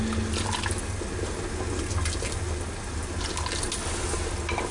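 Chickpea soup being ladled from a pot and poured into a ceramic bowl: soft liquid splashing and dripping, with a few light clicks of the ladle against the bowl.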